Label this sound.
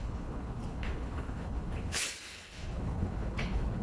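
knocking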